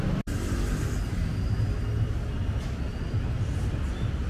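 Steady rumble of busy street traffic, cars and buses running past, with a momentary dropout about half a second in.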